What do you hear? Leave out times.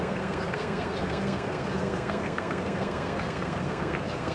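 Steady rushing noise like running water, with a faint low hum and scattered light ticks underneath.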